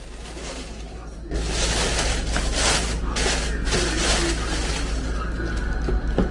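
Thin plastic carrier bag rustling and crinkling as a cardboard cake box is pulled out of it, faint at first and louder from about one and a half seconds in.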